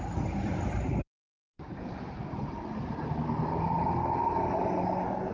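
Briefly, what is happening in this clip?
A high-deck tour coach driving through a bend close by.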